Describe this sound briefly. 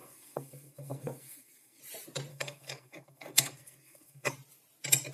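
A small wrench clicking and clinking against steel nuts and bolts as the nuts are tightened onto bolts set in a wooden block. The light metal clicks come in an irregular run.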